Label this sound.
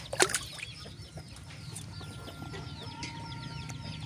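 bird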